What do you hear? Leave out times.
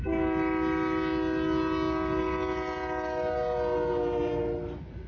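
Union Pacific diesel locomotive's air horn sounding a chord for a grade crossing.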